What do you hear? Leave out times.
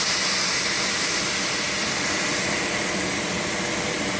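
Boiling water poured into a hot pot of butter-sautéed rice and vegetables, sizzling and bubbling steadily.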